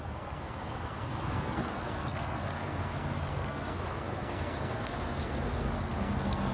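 A Traxxas TRX-4 Sport electric RC crawler driving over wood-chip mulch: its motor and gears run steadily with scattered crackles from the chips under the tyres, over a steady hum of road traffic.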